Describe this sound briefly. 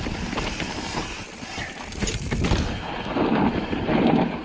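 Mountain bike descending a steep, loose, rocky trail: tyres crunching over dirt and rock, and the bike rattling and knocking over the rough ground, under a steady rush of wind on the GoPro's microphone.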